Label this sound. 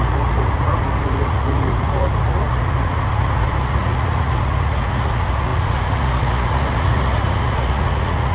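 motorcycle engine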